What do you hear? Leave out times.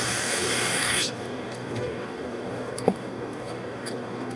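Aerosol carburetor cleaner spraying with a steady hiss, washing rubbing-compound residue off ratchet parts.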